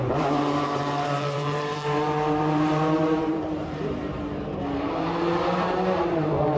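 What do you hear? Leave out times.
Racing car engine running hard at high, steady revs.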